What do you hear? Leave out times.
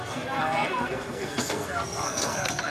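Foosball being played: sharp clacks of the ball and plastic players striking.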